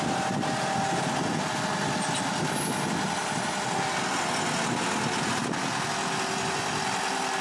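Diesel engine of a Dynapac CA252 padfoot roller running steadily as the roller is manoeuvred, with a single sharp clunk about five and a half seconds in.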